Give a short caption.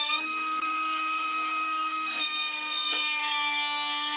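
Spindle shaper running and cutting a hardwood handrail blank fed past it by a power feeder: a steady high machine whine over the rasp of cutting.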